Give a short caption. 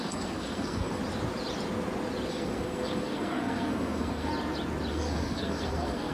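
Outdoor ambience of birds chirping, many short high chirps throughout.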